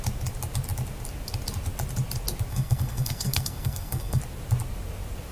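Typing on a computer keyboard: a run of quick, irregular key clicks as a short phrase is typed.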